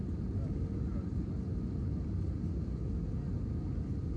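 Steady low roar inside the cabin of an Airbus A320neo on approach with the landing gear down: engine and airflow noise, with a faint steady hum above it.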